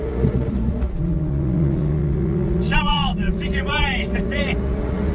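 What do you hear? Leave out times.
Opel Corsa OPC 1.6 turbo four-cylinder under hard acceleration, heard from inside the cabin with its exhaust valve open.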